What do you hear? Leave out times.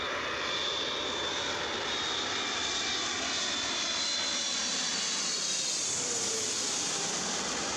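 Boeing 777-300ER's two GE90 turbofans passing low overhead on approach: a whine and hiss build up.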